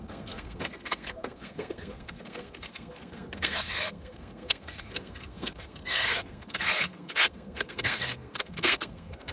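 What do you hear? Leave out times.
YATO cordless drill-driver running in short bursts as it backs out screws from a copier fuser unit, with clicks and rattles of the metal and plastic parts being handled.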